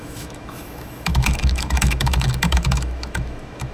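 Typing on a computer keyboard: a quick run of keystrokes starts just over a second in and eases off about three seconds in.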